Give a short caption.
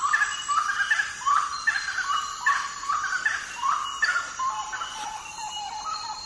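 Gray-cowled wood rail (saracura-três-potes, Aramides cajanea) calling.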